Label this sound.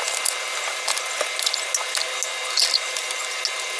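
food preparation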